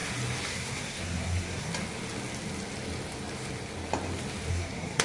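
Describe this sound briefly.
Chopped taro leaves coated in spiced gram flour sizzling in hot oil in a kadhai while a spatula stirs them, with three sharp clicks of the spatula against the pan.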